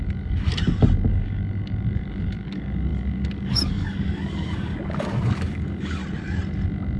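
Spinning reel being worked against a hooked big red drum, over a steady low hum, with a few short faint sounds scattered through.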